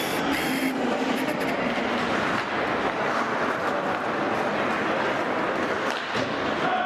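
Ice hockey game in an indoor rink: a steady noise of skates scraping the ice and spectators, with a few sharp clacks near the end.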